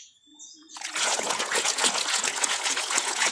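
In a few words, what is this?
water splashing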